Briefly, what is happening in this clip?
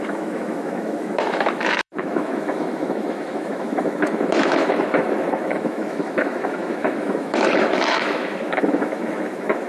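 Many New Year's fireworks going off across a city at once: a constant crackle and rumble of distant bursts.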